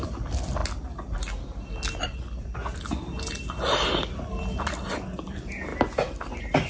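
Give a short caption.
Close-up eating sounds: wet chewing and lip smacking of rice and curry eaten by hand, with squelching as fingers mix the rice into the curry.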